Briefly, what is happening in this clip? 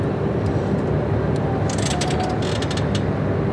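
Steady low mechanical drone with a faint hum running through it, broken by scattered short clicks and taps.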